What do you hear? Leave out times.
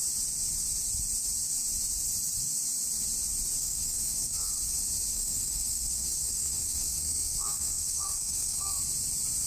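A crow cawing a few times.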